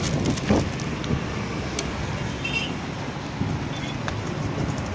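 Steady road traffic noise, with a few sharp knocks over it.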